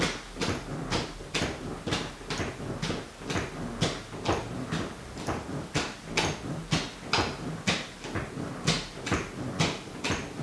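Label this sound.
sneaker tapping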